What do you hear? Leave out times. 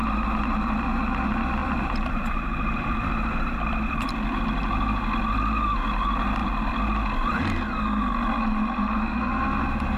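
Suzuki Bandit 1200 inline-four engine running steadily at low revs while the motorcycle crawls in slow traffic, picked up by a camera mounted on the bike.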